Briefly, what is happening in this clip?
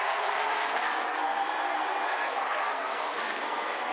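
Super late model race cars' V8 engines running at speed around an oval track, a loud, steady engine drone with no break.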